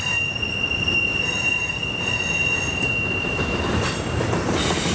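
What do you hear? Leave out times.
Double-stack intermodal freight train rolling past, its steel wheels rumbling on the rails with a high, steady wheel squeal.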